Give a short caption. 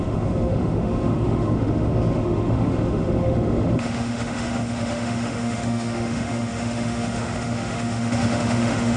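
New Holland TX62 combine harvester running under load, heard from inside the cab: a steady machine drone with a constant hum and whine.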